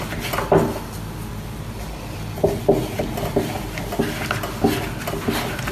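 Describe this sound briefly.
Thin wooden rolling pin rolling out small rounds of dough on a floured silicone pastry mat: soft rubbing strokes with many light taps and clicks of the pin.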